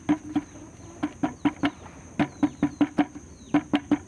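Chickens clucking in short, sharp, irregular notes, a few a second.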